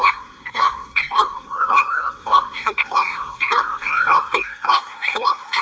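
Decoy recording of bird calls, loud and repeating about twice a second. Each call drops sharply in pitch, and other calls overlap it, as in a layered lure track of several species for trapping migrating birds.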